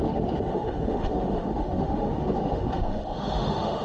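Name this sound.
scuba bubbles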